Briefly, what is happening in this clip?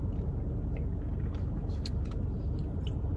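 Steady low rumble of a car interior, with faint scattered mouth clicks and lip smacks from someone tasting a fizzy soda.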